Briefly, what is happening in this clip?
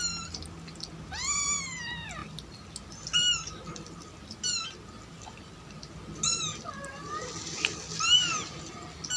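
A kitten mewing again and again in short, high mews that rise and fall.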